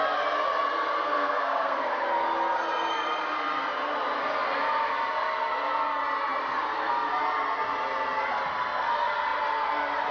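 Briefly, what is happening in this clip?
Spectators in a wrestling crowd yelling and calling out over one another, with children's voices among them.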